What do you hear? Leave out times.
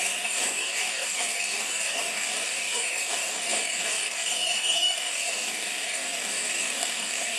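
Cotton wick cutter machine running steadily, feeding and cutting cotton into a batch of wicks, with an even mechanical noise throughout.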